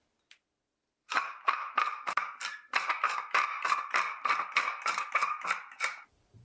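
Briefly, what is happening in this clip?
Wooden pepper mill grinding peppercorns.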